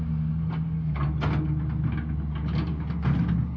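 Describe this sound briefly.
Caterpillar 320 hydraulic excavator's diesel engine running steadily as it swings and digs, with scattered clanks and knocks from the bucket and boom working the mud.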